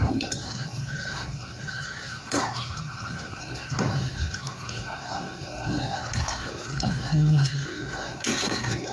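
Metal ladle stirring pork and vegetable soup in a pot: broth sloshing and dripping, with a few sharp clinks of the ladle against the pot.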